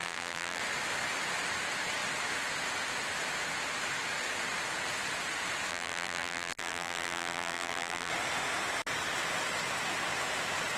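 Heavy rain falling steadily on a paved courtyard, a dense even hiss, broken by two very brief dropouts.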